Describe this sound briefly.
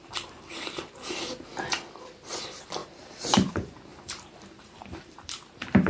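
Close-up sounds of eating rice and chicken curry by hand: chewing and biting, with wet sounds of fingers working the food on the plate.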